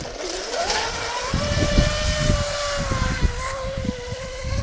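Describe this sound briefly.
The brushless electric motor of a 3D-printed RC racing boat (a Tenshock Viper 1515 driving a flexible shaft) whines as the boat runs at speed.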